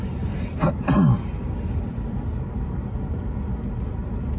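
A short vocal sound from a person about a second in, falling in pitch, over a steady low hum.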